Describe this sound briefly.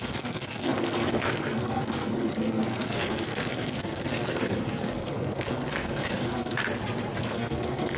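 Plastic wheels of a small toy stroller rolling and rattling over a concrete sidewalk: a steady rough noise with a few sharp clicks and knocks.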